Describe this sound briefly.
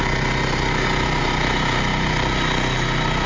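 ATV engine running steadily under way, heard close up from the machine itself.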